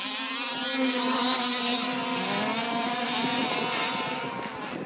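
Several radio-controlled model cars racing, their small motors buzzing at high revs, with pitch rising and falling as they speed up and slow down. The sound fades toward the end as the cars pull away.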